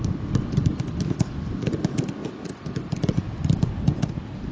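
Rapid, irregular clicks and knocks, several a second, over a rough low rumble.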